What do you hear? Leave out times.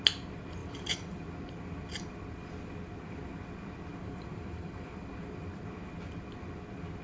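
Crispy fried fish being picked apart and eaten close to the microphone.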